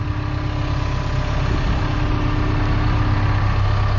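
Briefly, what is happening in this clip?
A Hyundai HX145 LCR excavator's diesel engine idling steadily.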